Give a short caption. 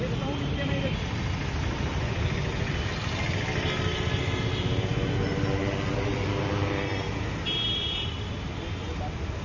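A motor vehicle engine running close by.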